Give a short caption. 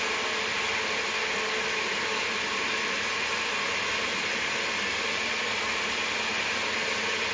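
Countertop blender running at a steady speed, chopping whole Scotch bonnet peppers in vinegar down to a puree.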